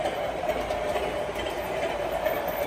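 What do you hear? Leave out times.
O-gauge Lionel and MTH model trains running on the layout's track: a steady rolling rumble of metal wheels on rail from a freight train and an E8 passenger train passing together.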